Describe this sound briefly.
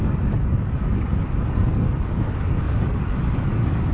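YUME X7 electric scooter ridden along a street: a steady rush of wind on the microphone and tyre noise.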